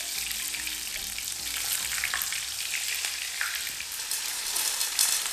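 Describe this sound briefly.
Frozen panko-breaded butterfly prawns deep-frying in very hot oil in a saucepan: a steady sizzling hiss full of small crackling pops.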